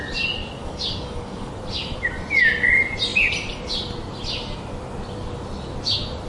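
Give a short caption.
A layered rural soundscape.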